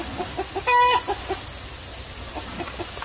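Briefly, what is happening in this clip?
A chicken clucking.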